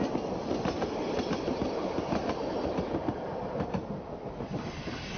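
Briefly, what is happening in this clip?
Narrow-gauge passenger coaches rolling past close by, wheels clicking over the rail joints with brief high wheel squeal.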